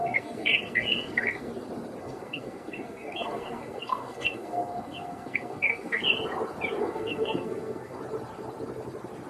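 Birds giving short, sharp chirping calls: a quick run of five or six notes about half a second in, scattered single notes through the middle, and another burst of notes after about six seconds.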